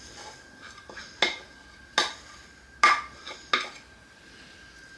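Four sharp clinks of a ceramic bowl knocking on the rim of an enamelled pot as shredded cheese is tapped out of it, each less than a second apart.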